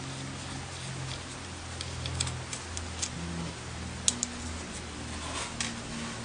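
A few faint scattered clicks and light scrapes of a small precision screwdriver turning the screws that hold a hard drive's circuit board, over a steady low hum.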